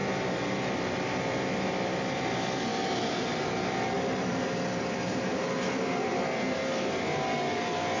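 Pressure washer running steadily, a constant motor whine over the hiss of the water jet spraying a foam-covered pickup.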